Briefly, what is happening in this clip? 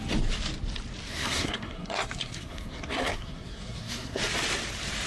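Shopping bags and boxed items being loaded from a shopping cart into a minivan through its open sliding door: plastic bags rustling, with scattered knocks and clicks as things are set down.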